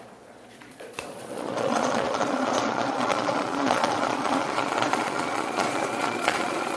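A click, then a countertop blender motor starts about one and a half seconds in and runs steadily, blending ice and liquid into a smoothie.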